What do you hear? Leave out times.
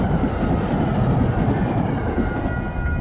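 Metro-North Hudson Line commuter trains. First a train rolls past with its wheels rumbling and clattering on the rails.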